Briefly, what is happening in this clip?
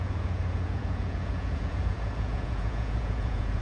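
Diesel engines of a Trenitalia Minuetto diesel multiple unit running with a steady low drone as the train rolls slowly past.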